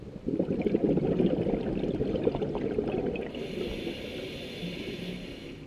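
Scuba diver breathing through a regulator: exhaled air bubbles out noisily for about three seconds, then a steady hiss as the next breath is drawn.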